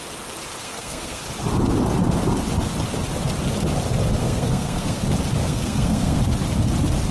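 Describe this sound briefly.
Steady rain with low rolling thunder.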